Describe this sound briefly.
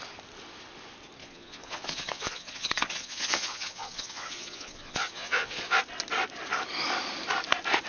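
A dog panting close to the microphone, with scattered short clicks and rustles.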